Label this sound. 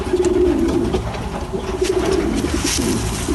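pigeon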